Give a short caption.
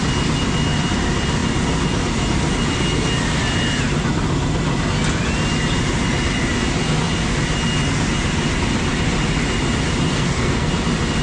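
Farm machinery running steadily, with a constant high whine over a dense mechanical noise.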